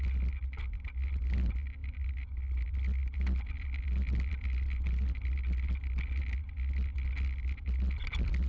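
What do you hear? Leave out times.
Hardtail mountain bike descending a dirt trail, heard from its handlebars: a heavy, steady rumble of wind and trail vibration with constant rattling and knocking as the bike bounces over the ground, and a steady high whine above it.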